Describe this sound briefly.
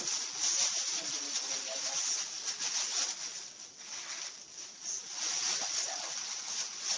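Packaging rustling and crinkling as items are handled and pulled from bags and boxes, a continuous uneven hiss with many small crackles.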